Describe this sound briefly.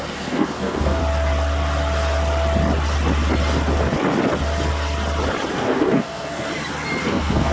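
Diesel engine of a small earthmoving machine running steadily as it works the ground, with a thin steady whine.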